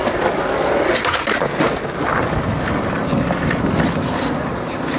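Skateboard wheels rolling on concrete, with a few sharp clacks from the board. The loudest are a quick cluster about one and a half seconds in.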